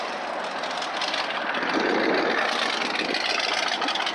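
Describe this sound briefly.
Rat rod truck engine doing a burnout. After a stretch of engine revving.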